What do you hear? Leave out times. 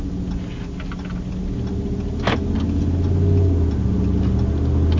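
Ram 1500's 5.7-litre Hemi V8 with a Mopar cat-back exhaust, heard from inside the cab.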